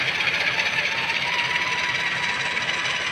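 Heavy electric drill running a hone inside a cylinder liner of a Massey Ferguson 385 engine block to polish the liner: a steady motor whine with a fast, even low pulse, its pitch rising slightly near the end.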